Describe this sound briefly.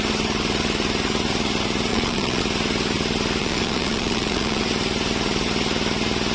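Large homemade table circular saw (serkel) running steadily with no wood in the cut: an even, unchanging hum.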